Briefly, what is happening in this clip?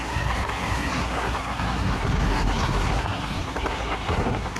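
Steady road and engine noise of a moving vehicle, heard from inside the cabin: a low rumble with wind on the microphone and a few light clicks or rattles.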